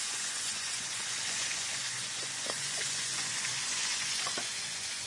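Marinated chicken pieces deep-frying in very hot oil in a wide pan: a steady sizzle with a few faint pops.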